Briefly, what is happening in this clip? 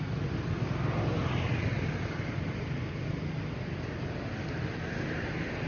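Motor vehicles passing on a nearby road.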